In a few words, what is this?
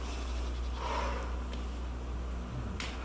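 clicks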